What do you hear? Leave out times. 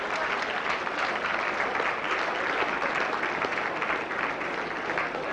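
Audience applauding, many people clapping at once.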